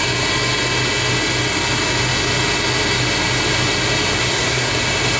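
Grizzly G0704 mill spindle, driven by a Hitachi WJ200 VFD, running steadily at about 3000 RPM: an even hum with several steady high tones above it.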